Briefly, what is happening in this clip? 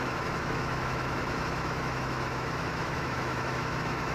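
A river cruise boat's engine running steadily, heard from the deck as a constant drone with an even, regular throb low down.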